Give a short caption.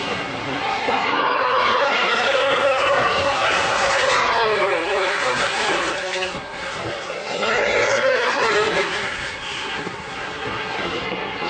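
Superbike racing motorcycles going past at speed, one after another. Each engine climbs in pitch through a gear and drops sharply at every shift, over and over.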